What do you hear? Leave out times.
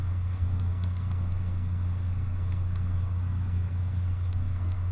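Steady low hum, with small clusters of sharp clicks from the buttons and dials of a Fujifilm X-T30 and a Sony RX1R II being handled.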